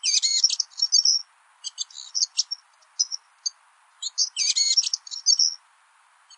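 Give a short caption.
Mountain wren (Troglodytes solstitialis) singing.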